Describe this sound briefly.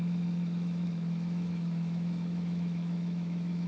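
Hamann-tuned Lamborghini Aventador's 6.5-litre V12 running at a steady low-rpm drone while crawling in traffic.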